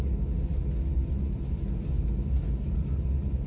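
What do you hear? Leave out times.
Cabin noise of an Airbus A320-family airliner taxiing: a steady low rumble of engines and wheels with a steady hum.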